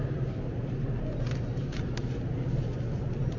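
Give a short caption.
Supermarket background noise: a steady low hum over a rumbling noise floor.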